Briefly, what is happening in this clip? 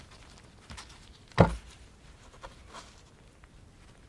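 Soft rustling and small clicks of gloved hands working the skin back on a red squirrel's tail.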